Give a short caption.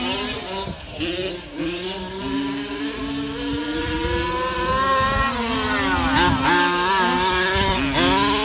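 Two 1/5-scale petrol RC trucks with 29cc and 32cc two-stroke engines racing, revving up and down in overlapping, rising and falling whines as they accelerate and brake around a dirt track.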